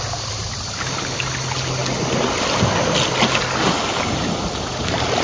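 Small waves washing over a pebble shore while bare feet splash through the ankle-deep shallows, with a faint low hum underneath.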